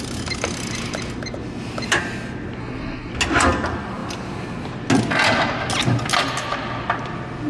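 Scattered clicks and metal knocks from the ATM's steel safe as its vault handle is worked and the door opened, over a steady background hum.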